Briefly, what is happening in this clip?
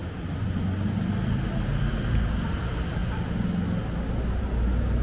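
Road traffic on a busy city street.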